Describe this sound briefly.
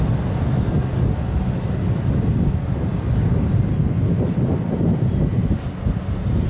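BNSF double-stack freight train working up a steep grade with diesel power.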